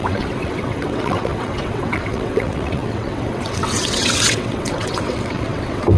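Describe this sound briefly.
Solo paddling of an open canoe with a wooden paddle on calm water: a brief swish of water with each of a few strokes, and four short dull knocks of the paddle against the canoe.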